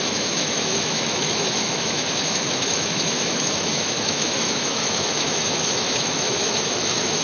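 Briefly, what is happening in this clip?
Heavy rain pouring steadily onto a wet paved street, a dense, even hiss that holds at one level.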